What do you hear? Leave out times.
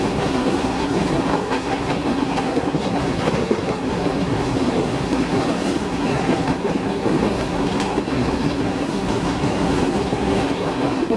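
Empty coal hopper cars of a freight train rolling past close by: a steady rumble of steel wheels on rail with clickety-clack over the rail joints.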